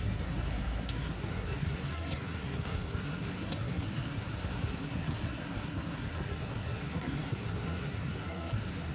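Steady low rumble of a car's idling engine heard inside the cabin, with a few faint clicks.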